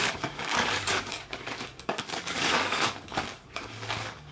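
Christmas wrapping paper being torn and crumpled by hand as a present is unwrapped: a run of irregular crackling and rustling.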